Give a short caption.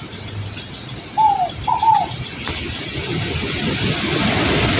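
Diamond dove cooing softly.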